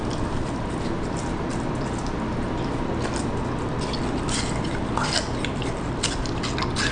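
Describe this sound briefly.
A beagle crunching and chewing a chunk of watermelon, with many irregular crisp clicks of bites through the juicy flesh.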